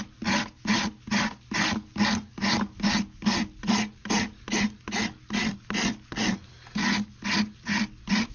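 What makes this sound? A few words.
hoof rasp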